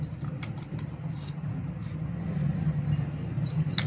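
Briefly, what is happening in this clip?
Light clicks and taps of Montessori colour tablets being lifted out of their wooden box and set down on a cloth-covered table.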